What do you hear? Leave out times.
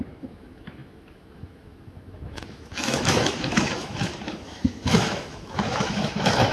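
Large plastic carrier bag rustling and crackling as a dog pushes its nose into it and works at it, searching for the hidden scent. Faint scuffs and rustles come first.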